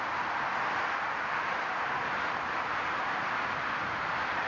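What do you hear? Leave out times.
Steady, loud rushing noise of car traffic on a nearby federal road.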